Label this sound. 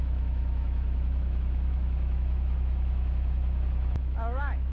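truck engine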